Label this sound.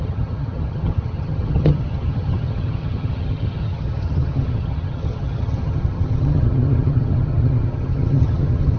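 car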